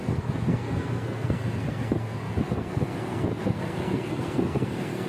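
Moving car's road and wind noise: a dense low rumble with wind gusting on the microphone and a steady engine hum underneath.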